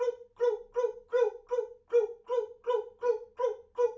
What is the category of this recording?
Sound effects > Human sounds and actions